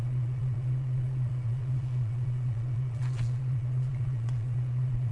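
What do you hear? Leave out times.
Steady low electrical hum on the call audio.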